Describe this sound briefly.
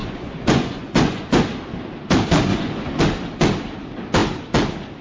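Fireworks display.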